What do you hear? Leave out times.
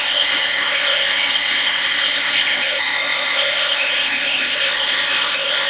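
Cordless power tool with an abrasive disc running at speed and grinding the glue-coated plastic edge of a homemade rain sensor, a steady motor whine with rough, fluttering grinding noise as the piece is pressed against the disc. The coating is being ground off the edge to expose the sensor's contact strips.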